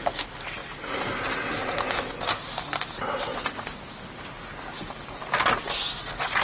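Paper handling in a handmade junk journal: a tucked card is lifted and a page is turned, giving soft rustling and several short paper crackles, two of them sharper near the end.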